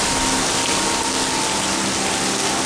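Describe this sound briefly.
Heavy rain falling steadily, a dense hiss of drops pattering on wet pavement and boardwalk, with fine individual drop ticks.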